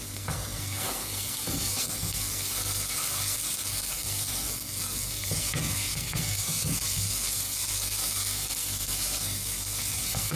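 Ground onion, ginger and garlic paste sizzling in oil in a cooking pot, with a steady hiss and a few sharp clinks and scrapes of the spoon against the pot as it is stirred.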